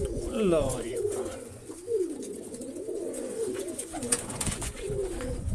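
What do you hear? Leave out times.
Domestic pigeons cooing over and over, several calls overlapping.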